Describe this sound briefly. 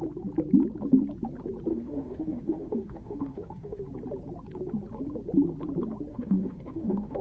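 Muffled underwater bubbling and gurgling, as picked up by a submerged camera: an irregular stream of small blips.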